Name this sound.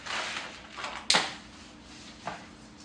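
wrapping paper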